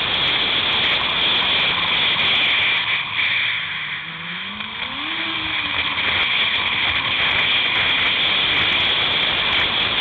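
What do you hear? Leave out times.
Yamaha Apex snowmobile running at high speed along a snow trail, a loud steady rush of engine and wind.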